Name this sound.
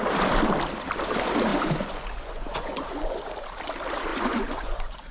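stream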